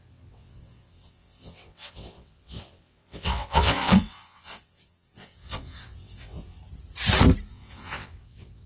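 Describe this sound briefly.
Heavy knocks or thumps in three bunches.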